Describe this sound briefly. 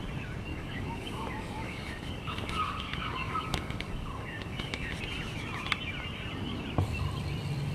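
Dawn chorus of many birds calling at once: a faint, dense, steady mix of short high chirps and calls, with a few sharp clicks.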